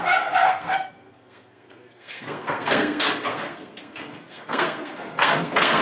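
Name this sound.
radiator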